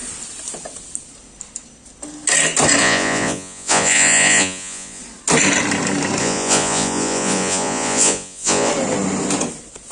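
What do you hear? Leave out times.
Jura Impressa A5 bean-to-cup coffee machine working through a brew cycle.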